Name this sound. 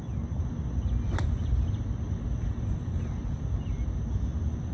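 golf club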